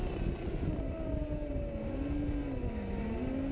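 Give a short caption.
Kawasaki ZX-10R's inline-four engine at track speed, heard from on the bike: it climbs in pitch under throttle.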